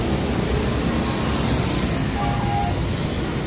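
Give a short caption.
Street traffic: motorcycles, scooters and cars running and passing steadily, with a few short high tones.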